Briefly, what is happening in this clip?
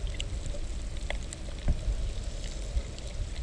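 Underwater ambience picked up through a camera housing: a steady low rumble of water with scattered crackling clicks and a few sharper snaps.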